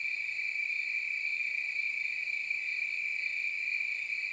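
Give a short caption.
A steady, unbroken chorus of crickets chirping at night, a high continuous trill with weaker higher-pitched insect calls layered over it.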